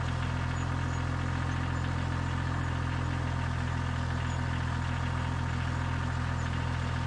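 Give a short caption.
Farm tractor engine running steadily as the tractor drives along.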